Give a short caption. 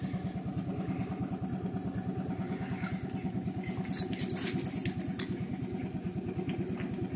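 A small engine running steadily at an even, unchanging idle.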